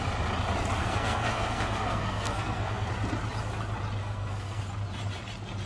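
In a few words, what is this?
truck engine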